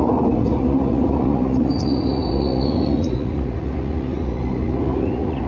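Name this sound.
birds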